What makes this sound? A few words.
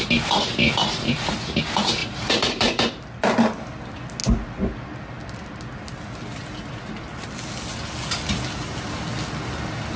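wok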